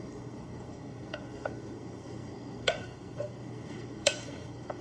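A thick milk, cheese and egg mixture poured from a glass bowl onto macaroni in a glass baking dish, with a wooden spoon scraping it out: soft drips and several light clicks of spoon on glass, two of them louder about three and four seconds in. A steady low hum sits underneath.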